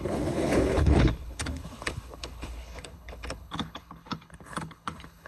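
A cabin door pulled shut with a thud about half a second in, followed by a run of small clicks and knocks as the cabin is locked up.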